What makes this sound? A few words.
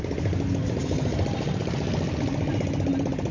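motorcycle engine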